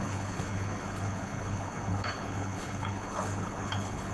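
Wooden rolling pin being handled and set down on dough on a board, giving a few sparse sharp clicks, the loudest about halfway through, over a steady low hum.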